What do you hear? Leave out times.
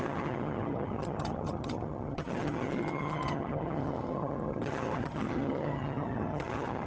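Aerial firework shells bursting in a rapid, continuous barrage.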